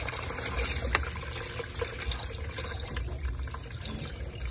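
50/50 coolant and distilled-water mix pouring from a plastic gallon jug into a plastic funnel on a car's coolant reservoir, a steady trickling fill. A single sharp click about a second in.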